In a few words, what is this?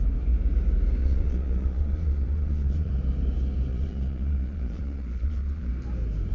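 car traffic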